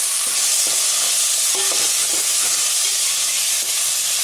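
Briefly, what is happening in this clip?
Onions and tomatoes sizzling in hot oil in a stainless steel pot, stirred with a perforated metal ladle. A steady hiss throughout, with the ladle's scrapes and knocks against the pot now and then.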